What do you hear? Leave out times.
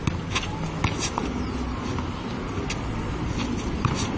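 A ball being kicked and bouncing on an outdoor hard court: scattered sharp thuds at irregular intervals.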